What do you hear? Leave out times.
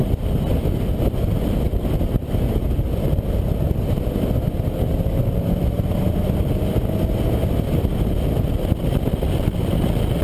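Ford Mustang Bullitt's V8 engine and wind rush at track speed, heard from a camera mounted outside on the car's roof. The sound is a steady, loud low rumble.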